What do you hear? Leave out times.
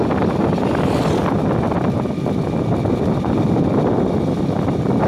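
Steady, loud wind noise buffeting the microphone while the camera moves along the road, with a couple of brief gusts.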